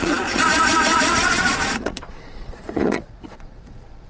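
Cordless drill running with a steady whine, backing out the battery disconnect switch's mounting bolts, then stopping about two seconds in. A sharp knock follows about a second later, then a few faint clicks.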